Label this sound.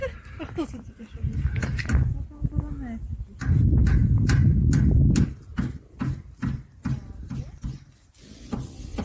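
animal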